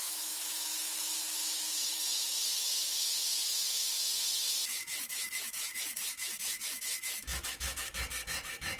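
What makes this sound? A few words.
sanding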